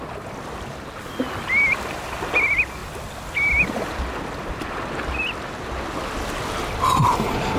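Four short whistled shorebird calls, each rising slightly and wavering, spaced about a second apart, over a steady wash of surf on the beach. A short knock sounds near the end.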